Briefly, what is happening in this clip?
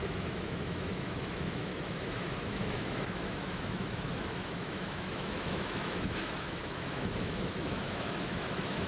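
Typhoon wind and torrential rain.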